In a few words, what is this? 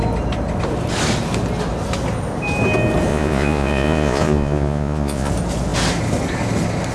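train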